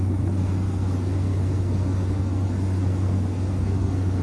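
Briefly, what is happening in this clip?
Cessna 208B Grand Caravan's single PT6A turboprop engine and propeller in cruise, heard inside the cabin as a steady low drone that does not change.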